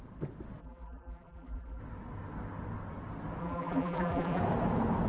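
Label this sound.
car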